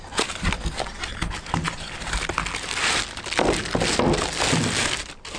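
Paper or thin cardboard packaging being handled and opened by hand: a dense crinkling rustle with many small clicks and crackles.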